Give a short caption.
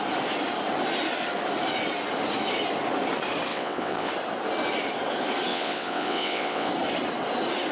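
Freight cars of an intermodal stack train rolling past close by: a steady rushing rumble of steel wheels on rail with a repeating clickety-clack from the wheel sets and a steady ringing tone.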